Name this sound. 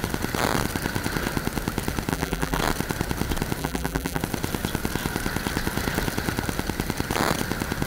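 boat engine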